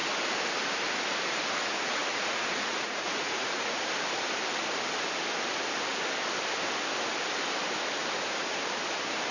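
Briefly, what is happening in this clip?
Loud, steady rush of white water tumbling over rocks in a rocky river cascade.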